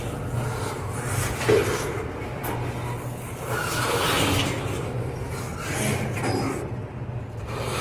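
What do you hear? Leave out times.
Double-stack container well cars of a freight train rolling over a short railroad bridge.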